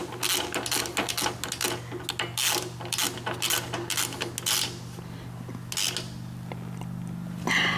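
Quick, irregular clicks and light metal clinks of a ratchet driving an 8 mm Allen-head bolt into the loader boom, stopping about six seconds in. A low steady hum runs underneath.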